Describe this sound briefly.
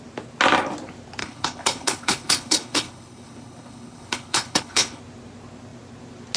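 Small knife and fingers working the plastic shrink seal off the neck of a woozy hot sauce bottle and opening it.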